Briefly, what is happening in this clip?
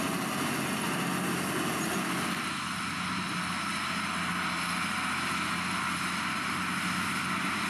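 Belarus MTZ 1221.2 tractor's six-cylinder turbodiesel running steadily under load while it pulls a mounted reversible plough through the soil.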